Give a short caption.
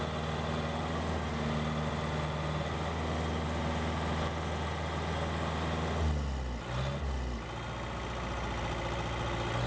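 Caterpillar D3C LGP crawler dozer's diesel engine running steadily.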